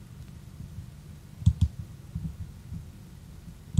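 Computer mouse button clicking: a quick pair of sharp clicks just under two seconds in, and another pair at the very end. The clicks are heard over faint low room rumble.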